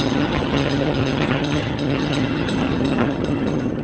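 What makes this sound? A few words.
train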